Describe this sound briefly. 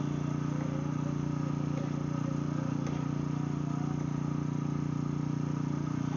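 Steady engine drone of concrete-pouring machinery running without a break, with a few light scrapes and knocks of hoes working wet concrete.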